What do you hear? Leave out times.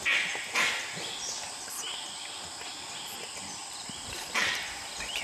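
Dholes giving short, sharp alarm calls at a leopard up a tree.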